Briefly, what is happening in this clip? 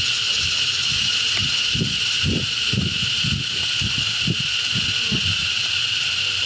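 A steady insect chorus: an unbroken, high-pitched buzzing drone.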